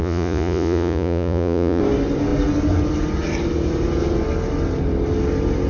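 Car engine pulling hard under full throttle, heard from inside the cabin, its pitch climbing slowly as the car accelerates.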